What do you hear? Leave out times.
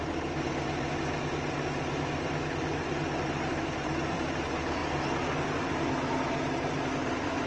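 Crane truck's diesel engine running steadily under load.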